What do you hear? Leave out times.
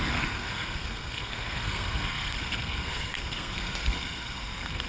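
Steady rush of water and wind noise as a kiteboard rides across choppy water.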